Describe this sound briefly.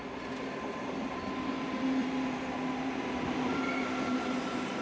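NS VIRM-4 double-deck electric multiple unit running into a station: a steady rumble of wheels on rail with a steady low hum, growing gradually louder as the train draws closer.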